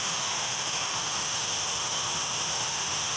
Field Recording in Denia. Crickets and windy day
Sound hunter from Valencia, Spain
nature, summer, pines, field-recording, crickets, ambient, birds, chicharras, fire-crackers